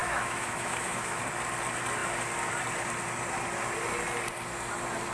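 Steady outdoor background noise with a faint constant hum, and a faint distant voice about three and a half seconds in.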